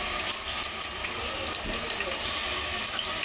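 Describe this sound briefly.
Sliced onions sizzling and crackling steadily in hot oil in a steel pot.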